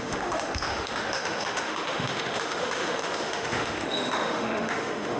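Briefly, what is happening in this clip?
Table tennis balls clicking off bats and tables, with several games going on at once: irregular sharp clicks.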